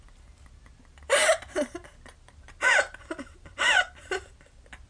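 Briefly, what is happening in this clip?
Two girls laughing in separate short bursts.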